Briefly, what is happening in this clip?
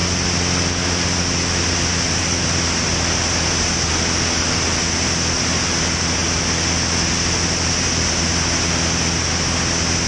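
Van's RV-10 light aircraft's engine and propeller running steadily at takeoff power during the lift-off and climb-out: a constant low engine drone under a heavy, even rush of wind on the camera mounted outside under the wing.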